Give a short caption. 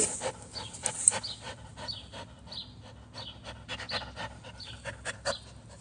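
A Carolina dog sniffing and breathing hard, with her snout pushed into the centre of a car wheel rim to get at a ball inside.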